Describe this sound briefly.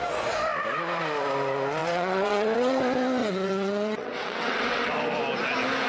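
Rally car engines at high revs passing on a gravel stage, the engine note climbing and dropping with throttle and gear changes, in several separate passes with abrupt changes between them.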